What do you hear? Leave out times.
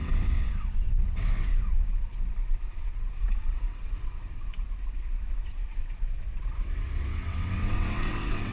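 Off-road motorcycle engine running under the rider, revving up and down several times, with heavy wind buffeting on a helmet-mounted microphone.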